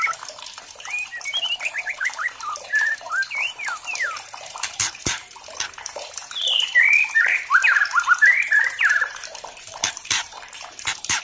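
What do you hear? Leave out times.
White-rumped shama singing loudly: phrases of quick rising and falling whistled notes, broken by sharp clicking crackles. This is the hard clicking 'kretekan' used to rouse caged shamas.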